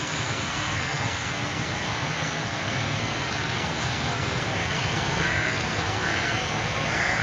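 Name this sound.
animal call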